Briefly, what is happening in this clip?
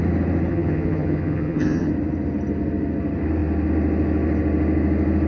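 Inside a moving Mercedes-Benz Citaro Facelift city bus: a steady low drone from the diesel engine and drivetrain, with road and tyre noise.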